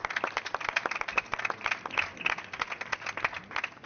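A small audience clapping, with the claps thinning out and fading away near the end.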